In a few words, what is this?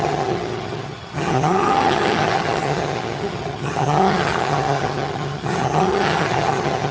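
car exhaust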